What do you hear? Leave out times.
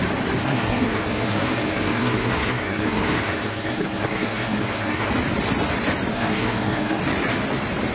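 Tornado-force wind blowing against a phone's microphone: a steady, dense rush of noise without let-up as an F4 tornado passes close by.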